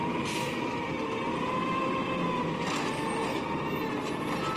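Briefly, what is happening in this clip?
Natural-gas Peterbilt 320 side-loader garbage truck running steadily under load, with a few sharp clanks.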